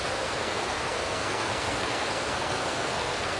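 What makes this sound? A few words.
hiss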